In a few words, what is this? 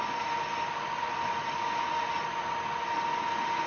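lathe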